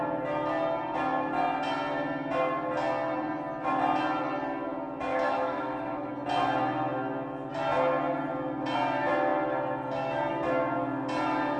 Tours, France - Cathedral bells
The Saint-Gatien cathedral bells. It's nothing else than cauldrons, this bells have a pure bad sound, not very respectable for a big cathedral like that.